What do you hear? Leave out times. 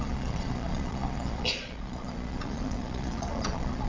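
Small glass clinks and liquid sounds as potassium hydroxide pellets are stirred into water in a glass beaker with a glass rod.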